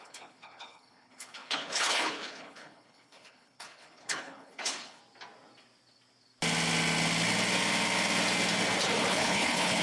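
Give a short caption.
Kubota compact tractor's diesel engine running at a steady speed while its front loader lifts the blade.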